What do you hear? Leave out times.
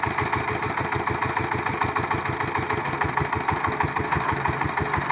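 Single-cylinder diesel engine of a two-wheel walking tractor chugging steadily as it hauls a loaded log trailer uphill.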